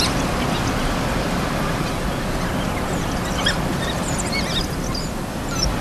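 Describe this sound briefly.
African wild dogs, adults and pups, giving scattered short, high-pitched twittering chirps and squeaks over a steady hiss.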